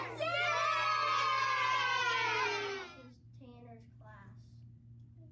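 A class of young children shouting together in unison, answering with the word that the letters spell. A second long, drawn-out group shout follows just under half a second in and dies away about three seconds in, leaving a few faint voices.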